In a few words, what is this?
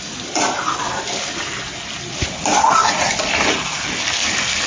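stirring pan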